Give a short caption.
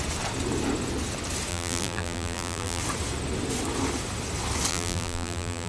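Outdoor field ambience: a steady high-pitched insect trill runs under the whole stretch. Brief rustling sounds come and go.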